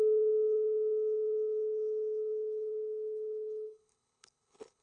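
A 440 Hz tuning fork on a wooden resonance box, slightly detuned by a rider clamped on its prong, rings a single steady pure tone after being struck, fading slowly. About four seconds in it is damped by hand and cuts off suddenly.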